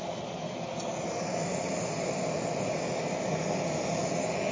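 Steady low mechanical drone of forge-shop equipment running, with no pressing or hammer strikes.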